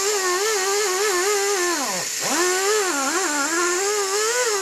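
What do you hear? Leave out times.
Pneumatic right-angle sander with a sanding disc grinding rust and crusted dust off a lathe bed. Its whine wavers up and down as it is pressed and eased, over a steady hiss of exhaust air.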